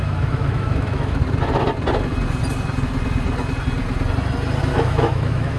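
Sinotruk concrete mixer truck's diesel engine running steadily, a constant low hum heard close up, with a few short scuffing noises over it.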